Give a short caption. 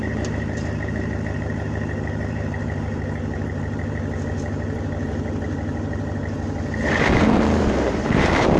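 Cadillac Escalade ESV exhaust through a Flowmaster Super 44 muffler, heard at the tailpipe, idling steadily.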